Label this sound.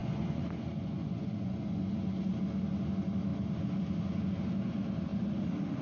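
motocross bikes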